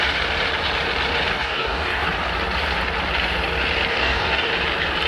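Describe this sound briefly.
MLW diesel-electric locomotive approaching and passing on the rails, growing louder to a peak with clickety-clack from the wheels.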